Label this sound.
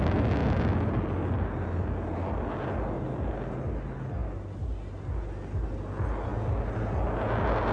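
jet engine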